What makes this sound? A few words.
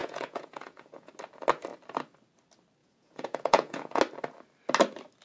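plastic bottle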